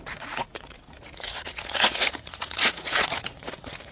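Plastic packaging crinkling and crackling as it is handled, a dense run of small crackles that is loudest in the middle.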